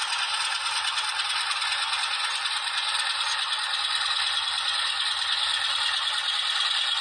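HO scale ALCO S-4 model switcher locomotive running along the track with a steady, fast rattle that grows louder over the last few seconds as it comes closer.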